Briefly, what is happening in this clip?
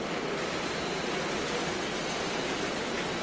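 MARTA rapid-transit train standing at an underground station platform, its equipment running as a loud, steady noise that does not change.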